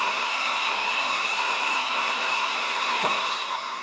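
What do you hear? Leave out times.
Electric drill with a 2 mm bit drilling a hole through a plastic slot-car track section.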